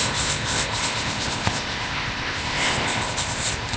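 Felt-tip marker colouring in a small circle on paper: faint, quick back-and-forth scratching strokes of the tip, thinning out in the second half.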